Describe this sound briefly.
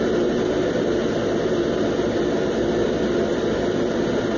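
A steady, unbroken rushing noise, even in level throughout.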